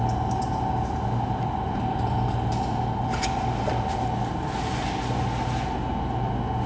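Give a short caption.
Steady ambient drone: a constant low hum with a held high tone over it, and a few brief clicks.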